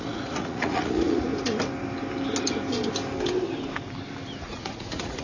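Domestic pigeons cooing in a steady low murmur, with a few sharp clicks and rattles from the wire-mesh loft door being handled.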